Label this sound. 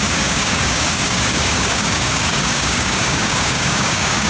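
creek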